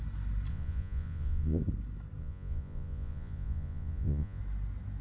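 A steady low engine hum, with two brief dull sounds about one and a half seconds in and again near four seconds.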